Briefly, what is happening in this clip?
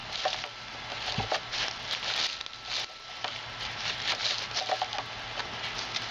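Crumpled paper and plastic wrappers crinkling and crackling as they are crushed by hand in a Lego-brick compactor, with irregular small clicks of the plastic bricks and mechanism.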